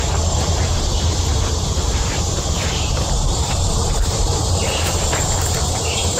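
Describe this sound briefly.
Insects chirring steadily, with footsteps along a dirt trail.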